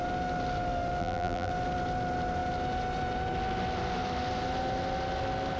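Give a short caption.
Roma F4 LR FPV quadcopter's motors and propellers whining steadily in flight as two close pitches.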